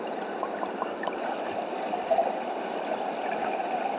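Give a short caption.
River current rushing past an underwater camera.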